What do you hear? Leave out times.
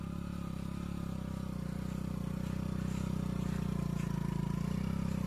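Commuter motorcycle engine held at steady high revs while its rear wheel spins in loose sand.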